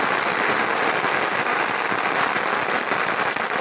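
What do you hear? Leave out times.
Long strings of red paper firecrackers exploding on the road in a loud, continuous, rapid crackle.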